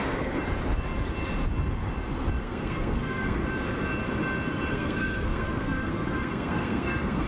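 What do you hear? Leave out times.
Freight train of tank cars and covered hopper cars rolling past a grade crossing: a steady rumble and clatter of wheels on rail, with two steady high tones over it.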